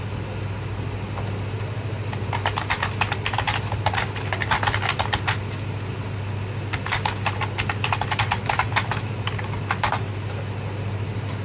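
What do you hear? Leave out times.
Computer keyboard typing: two runs of quick keystrokes.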